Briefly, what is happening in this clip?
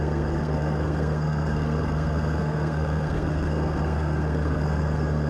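Suzuki DL650 motorcycle's V-twin engine running at a steady cruise, heard from a camera mounted on the bike.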